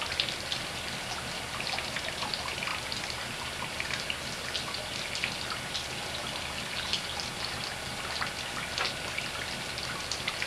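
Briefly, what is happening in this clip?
Light rain falling and dripping, many small irregular drop ticks over a soft steady hiss.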